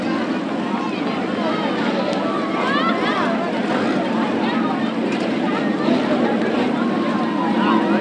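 Demolition derby cars' engines running as a derby car drives slowly across the dirt arena, under the steady chatter of a grandstand crowd.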